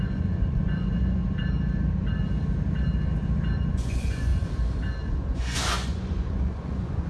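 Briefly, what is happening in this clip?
Freight train's diesel locomotives rumbling past close by.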